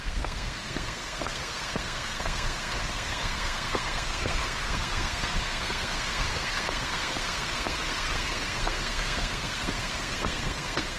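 Steady hiss of light rain falling on the forest and the path, with scattered faint taps of drops.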